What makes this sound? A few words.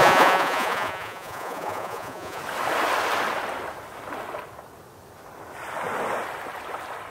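ocean waves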